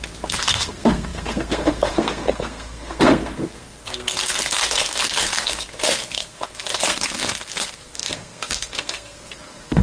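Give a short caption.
Cardboard card box and packs handled, with clicks and knocks as the box is opened and packs are pulled out.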